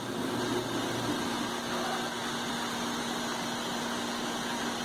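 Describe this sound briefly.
MultiCam 3000 Series CNC router and its dust-collection hose running: a steady machine noise with a low hum.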